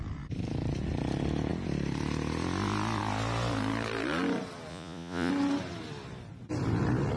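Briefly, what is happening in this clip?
Dirt bike engines revving and running, the pitch rising and falling repeatedly as the throttle is worked, breaking off and changing suddenly a few times.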